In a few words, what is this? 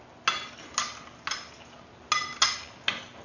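spoon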